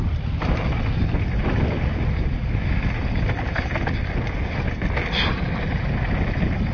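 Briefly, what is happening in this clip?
Mountain bike descending a dry dirt and rocky trail at speed: wind buffeting the microphone over the rumble of knobby tyres on dirt and gravel, with frequent knocks and rattles from the bike over bumps and rocks.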